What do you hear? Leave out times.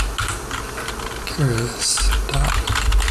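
Typing on a computer keyboard in bursts of rapid keystrokes.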